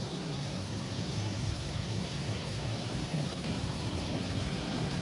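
Heavy rain pouring steadily, a dense, even hiss of rain falling on the street and buildings.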